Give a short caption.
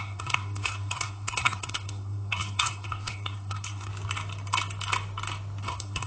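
Small screwdriver working out the screws of a hard disk's platter clamp on the spindle hub: quick, irregular small metallic clicks and ticks throughout, over a steady low hum.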